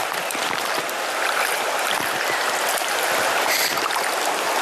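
River water flowing steadily, with scattered small splashes from a hooked fish thrashing at the surface as it is played and netted.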